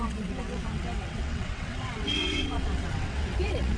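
Car engine and road rumble heard inside the cabin while driving slowly, with a short horn toot a little over two seconds in.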